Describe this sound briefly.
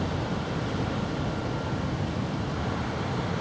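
Steady background noise: an even hiss with a low rumble underneath, with no distinct events.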